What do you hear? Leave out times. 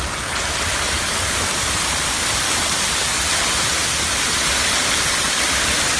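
Flowing water.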